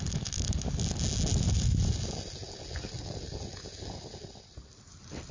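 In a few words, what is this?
sizzle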